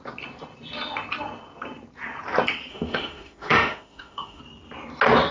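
Stainless steel bowl and plate clinking and scraping as a hand picks fried fritters out of the bowl and sets them on the plate, with several sharp knocks, the loudest about three and a half and five seconds in.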